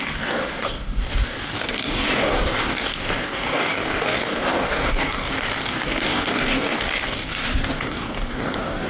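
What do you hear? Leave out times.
Mountain bike being ridden on a dirt trail: tyres rolling over the ground with frequent sharp clicks and rattles from the bike.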